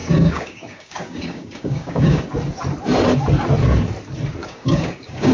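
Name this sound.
pig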